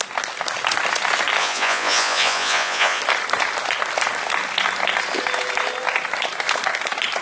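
Audience applauding: many hands clapping start just after the opening and thin out toward the end.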